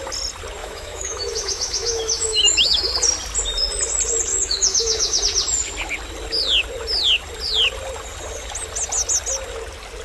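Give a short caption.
Forest birds calling in two bouts of rapid chirping trills and short down-slurred whistles, over a steady low gurgle of running creek water.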